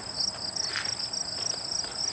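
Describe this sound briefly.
Insects chirping.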